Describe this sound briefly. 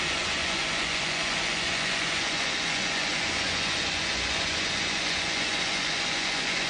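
Band sawmill running between cuts, a steady mechanical hum and hiss at a constant level while the blade turns without cutting.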